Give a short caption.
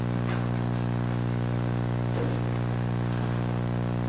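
Steady low electrical hum.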